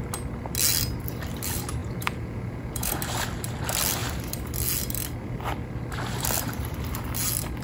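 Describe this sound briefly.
Fishing reel cranked in short, irregular runs while fighting a hooked catfish: a scraping whir that starts and stops over a steady low hum.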